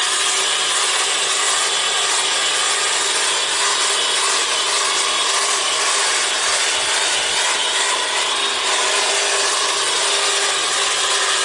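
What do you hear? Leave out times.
Long-reach pole hedge trimmer running and cutting through dense conifer foliage, its cutting noise swelling and fading in a steady rhythm with each sweep of the blade.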